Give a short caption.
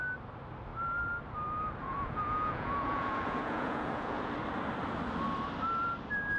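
Cars passing one after another on a city street, each one swelling and fading, while a person whistles a tune of separate held notes over the traffic.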